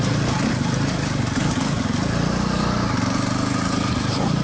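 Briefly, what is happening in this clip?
KTM enduro motorcycle's single-cylinder engine being ridden hard on a dirt trail, revving up and falling back again and again through the turns, heard from the rider's helmet camera.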